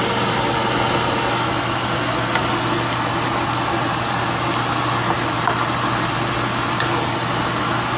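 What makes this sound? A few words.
appliance hum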